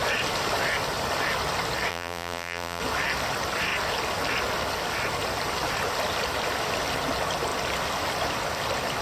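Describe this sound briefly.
Ducks quacking.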